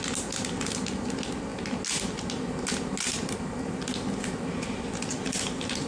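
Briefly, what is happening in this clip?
Plastic POP IT Pets blind-bag packet crinkling and crackling as it is handled and torn open along its top strip.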